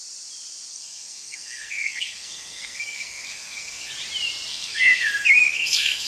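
A songbird singing in a string of short chirping notes, starting about one and a half seconds in and loudest near the end, over a steady high hiss.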